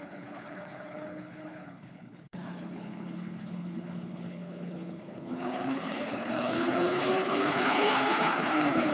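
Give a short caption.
Sports cars at full throttle in a roll race, their engines climbing in pitch and dropping back with each gear change as they accelerate past. Two runs are heard.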